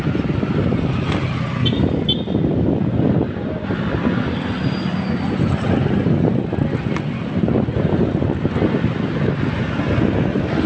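Steady, fluttering wind noise on the microphone of a moving bicycle, mixed with street traffic: motorcycle and car engines running nearby. Two short high chirps come about one and a half to two seconds in.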